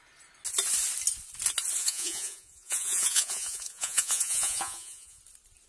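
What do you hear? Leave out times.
Metal rake scraping and dragging through dry, partly burnt rubbish and dirt.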